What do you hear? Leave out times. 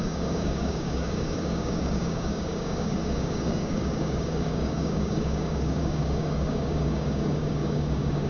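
A Saab 340B's General Electric CT7 turboprop engines idling steadily, heard from inside the cabin: a constant deep propeller drone with a thin turbine whine above it.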